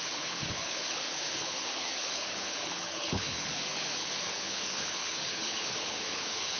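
Handheld hair dryer blowing steadily while hair is blow-dried, with two brief low knocks, one about half a second in and a louder one about halfway through.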